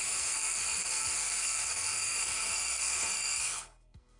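KitchenAid 3.5-cup electric food chopper running steadily as it chops cooked shrimp, then cutting off suddenly about three and a half seconds in, followed by a few light clicks.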